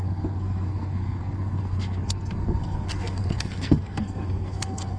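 Kayak on choppy sea: water slapping against the hull with scattered short knocks, over a steady low rumble.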